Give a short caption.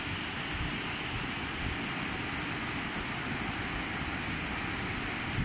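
Steady rushing of a muddy flash-flood torrent pouring through a yard.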